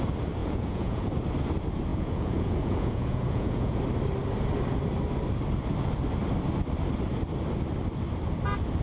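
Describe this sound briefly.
Porsche 912's air-cooled flat-four engine running under way, with tyre and wind noise.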